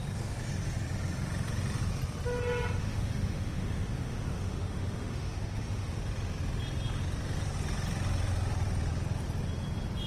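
Road traffic noise, a steady low rumble of vehicles, with a short vehicle-horn toot about two seconds in.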